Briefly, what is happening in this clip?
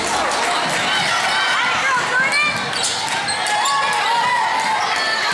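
Basketball game on a hardwood gym court: the ball bouncing and short high sneaker squeaks, over steady crowd chatter and shouts.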